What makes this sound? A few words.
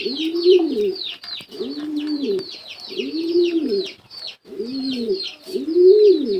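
pigeon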